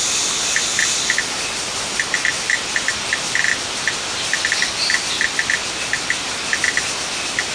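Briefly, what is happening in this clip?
A cicada calling.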